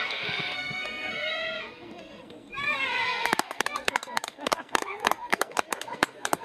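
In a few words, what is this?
clapping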